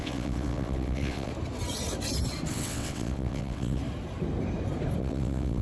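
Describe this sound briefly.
Passenger coaches rolling past at speed on a steel deck viaduct: a steady rumble of wheels on rail with clicks at the rail joints.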